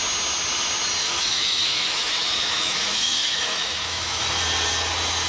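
Portable jobsite table saw running with a steady high whine as a sheet of plywood is fed through the blade; the sound grows heavier about three and a half seconds in.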